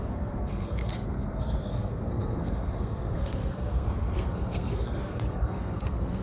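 Outdoor woodland ambience: a steady low rumble with faint, brief bird chirps, and a sharp click about five seconds in.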